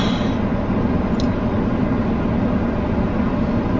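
Steady road and engine noise inside a moving car's cabin, with a short hiss right at the start.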